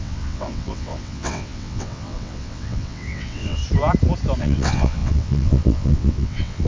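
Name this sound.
barbell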